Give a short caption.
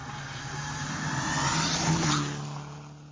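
Two rally cars going past one after the other at speed.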